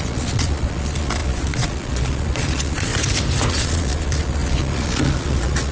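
Trading cards being flipped through by hand: faint, irregular soft clicks and flicks as each card is slid off the stack, over a low steady hum, with one sharper snap about three-quarters of the way through.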